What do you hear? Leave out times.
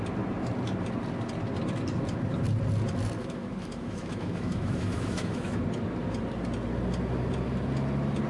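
Car engine and road noise heard from inside the cabin of a hatchback being driven on a race circuit, the engine note rising and falling as the car accelerates and slows.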